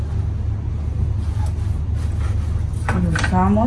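A knife cutting through a lemon on a plastic cutting board, heard as a few faint short strokes over a steady low hum. Near the end, a brief voice sound with a rising pitch is louder than the cutting.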